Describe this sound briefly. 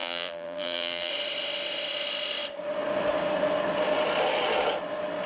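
Skew chisel cutting a spinning wooden cylinder on a wood lathe.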